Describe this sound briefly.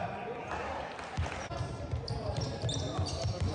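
Basketball bouncing on an indoor court during a game, with players and spectators calling out. The sound echoes in the large hall.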